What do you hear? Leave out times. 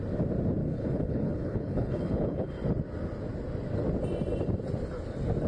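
Motorcycle riding at speed in traffic, with steady wind rush on the microphone over the engine.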